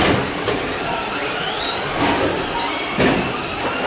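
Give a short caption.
Several stock Traxxas Slash RC trucks' electric motors and gears whining, the pitch rising and falling over and over as they speed up and brake around the track.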